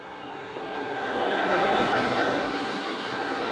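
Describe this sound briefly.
Freight train passing, with a BB 27000-class electric locomotive at its head and tank wagons behind.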